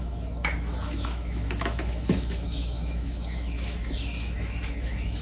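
Light clicks and taps of small painting tools being handled on a countertop, over a steady low hum. From about halfway through, faint birds chirp.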